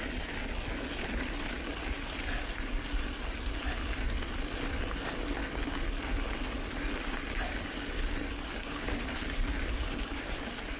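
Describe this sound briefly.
Mountain bike rolling over dry, stony singletrack: steady tyre noise on gravel with many small rattles and clicks from the bike, over a continuous low wind rumble on the microphone.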